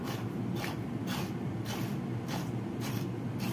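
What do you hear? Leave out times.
A silicone spatula mashing and stirring pumpkin and minced meat in a ceramic bowl, over a steady low background hum.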